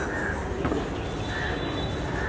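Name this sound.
crow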